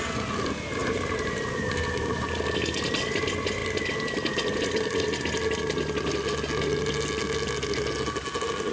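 Liquid churning and flowing in an open tank of flushing fluid during a coolant flush, with the Toyota 1UZ-FE V8 idling underneath. A thin steady whine runs through it.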